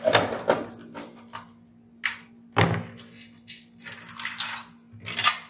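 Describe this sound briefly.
Irregular clicks, knocks and short rustles of gloved hands handling wiring and plug connectors inside an opened oil-fan heater's casing, over a steady low hum.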